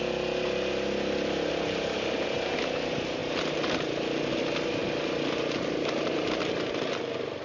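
Yamaha maxi-scooter engine running steadily at low speed while riding along a narrow dirt lane.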